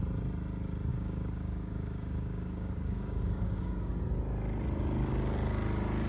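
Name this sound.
outboard motor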